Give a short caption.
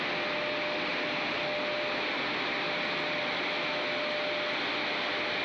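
Industrial rotary drum dryer running: a steady, even mechanical noise with a faint steady hum underneath.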